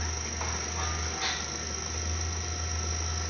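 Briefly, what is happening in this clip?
Electric potter's wheel running with a steady motor hum and a high, thin whine while a leather-hard clay bowl's foot is trimmed.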